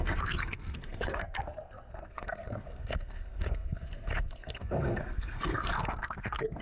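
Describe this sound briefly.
Water sloshing, gurgling and splashing close around a GoPro as a swimmer kicks through the sea, the camera dipping in and out of the water, in a run of irregular sudden splashes.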